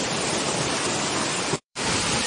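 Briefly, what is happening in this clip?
A tall waterfall: water falling from a high cliff face gives a steady, dense rush.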